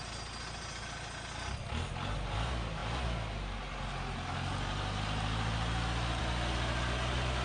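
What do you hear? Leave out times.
Heavily loaded logging truck's diesel engine working hard.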